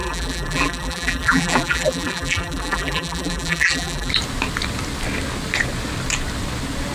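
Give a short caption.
Close-miked chewing of a mouthful of paratha, chicken curry and raw onion-tomato salad.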